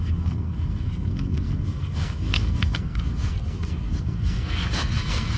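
Baitcasting reel being wound in, a raspy clicking whir that comes in spurts from about one and a half seconds in and runs denser near the end as the lure is retrieved. A low wind rumble on the microphone sits under it throughout.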